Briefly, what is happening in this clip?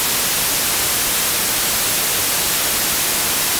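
Television static: a steady, loud hiss of white noise, like an untuned analogue TV, unchanging throughout.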